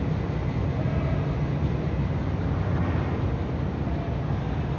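Steady city street ambience: a low, even rumble of distant traffic and urban background noise.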